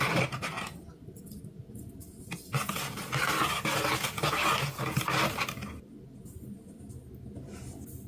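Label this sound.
fizzing powder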